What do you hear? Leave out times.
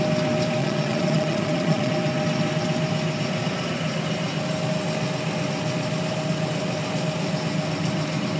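John Deere 7530's six-cylinder diesel running steadily under working load, pulling and powering a Grimme potato harvester, heard from the tractor's cab.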